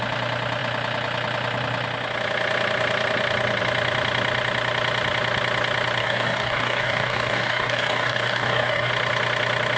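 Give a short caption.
John Deere 2032R compact tractor's three-cylinder diesel engine running steadily at idle.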